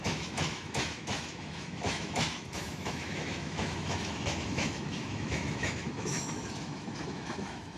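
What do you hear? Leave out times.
Steel wheels of a long goods train of open freight wagons clattering over rail joints as the wagons pass close by, a continuous run of clicks and rumble.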